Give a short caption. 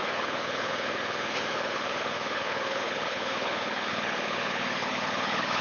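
A 2009 John Deere X320 lawn tractor's 22 hp Kawasaki V-twin engine runs steadily while the tractor is driven across grass.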